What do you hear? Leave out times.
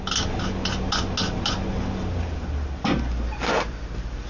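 Light metal clicks and small scrapes as the bolt and washer of a Comet Duster snowmobile secondary clutch are fitted by hand.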